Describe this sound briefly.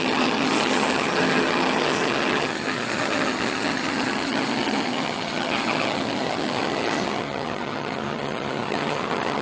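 Dennis Dart single-deck bus's diesel engine running close by as the bus moves off, with street traffic noise.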